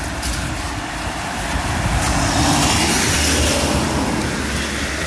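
A car passes on the street. Its tyre and engine noise swells to a peak a little past halfway through, then eases, over a steady low rumble.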